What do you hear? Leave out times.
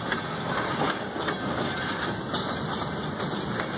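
Freight cars (tank cars and covered hoppers) rolling past close by: a steady rumble of steel wheels on rail, with frequent clicks and knocks.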